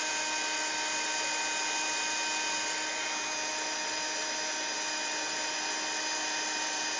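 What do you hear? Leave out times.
Craft heat embossing gun running steadily: its fan blows with a steady motor whine as it heats and melts embossing powder.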